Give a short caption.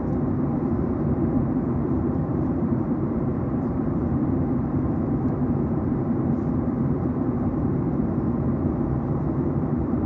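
Steady cabin noise inside a Boeing 737 MAX 8 airliner during descent: an even low roar of airflow and its CFM LEAP-1B engines, with no change in level.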